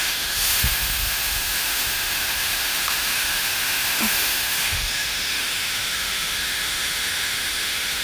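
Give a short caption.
Electric heat gun running: the steady hiss of its fan blowing hot air as it shrinks heat-shrink tubing onto wire ends.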